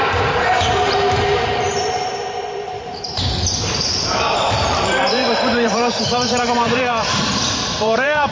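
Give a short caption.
A basketball bouncing on a hardwood gym floor during free throws, with players' voices calling out and echoing in the large hall.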